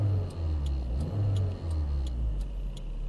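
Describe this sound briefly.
2.2-litre four-cylinder engine of a 1997 Toyota Celica being revved, its pitch rising and falling as the throttle is opened and let back off.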